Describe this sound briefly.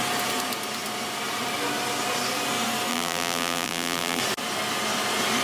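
Steady workshop machine noise with a constant whine.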